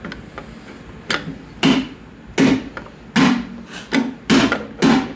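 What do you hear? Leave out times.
Sharp clicks and knocks of a carburetor and its linkage rods being handled and fitted back onto a garden tractor engine.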